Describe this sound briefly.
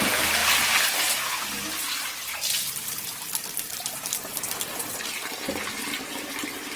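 Water running and splashing.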